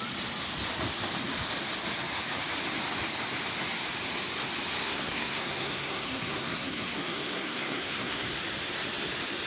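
Waterfall pouring into a pool below: a loud, steady rush of falling water.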